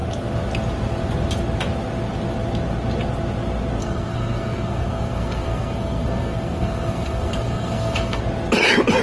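Tempura batter strands frying in a pan of hot oil, with faint scattered crackles over a steady low hum. About eight and a half seconds in, a loud cough.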